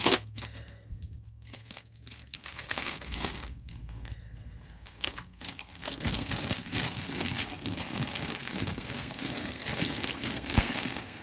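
Plastic mailer bag and packing tape being handled and pulled off a skein of yarn: scattered crackles at first, then steady crinkling from about halfway through.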